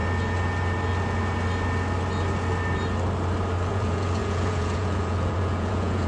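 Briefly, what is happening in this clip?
Kubota combine harvester running steadily, a loud, even engine drone with a strong low hum.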